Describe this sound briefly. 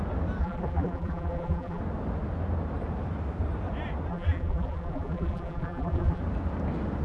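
Soccer pitch ambience: players' distant shouts and calls over a steady low rumble, with scattered short high calls.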